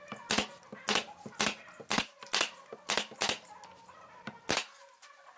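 Pneumatic brad nailer firing brads into a wooden cabinet top: eight sharp shots, about two a second, with a pause before the last one.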